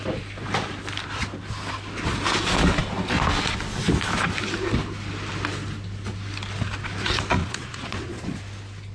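Pages of a thick paperback guidebook being opened and leafed through by hand: irregular paper rustles and flicks, busiest a few seconds in and again near the end, over a low steady hum.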